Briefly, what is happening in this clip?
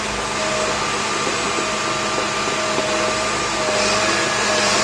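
Cat D6K crawler dozer's six-cylinder diesel engine working under load, with its steel tracks clattering.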